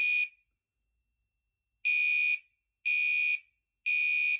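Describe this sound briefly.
Fire alarm horn strobes sounding the temporal-3 evacuation pattern.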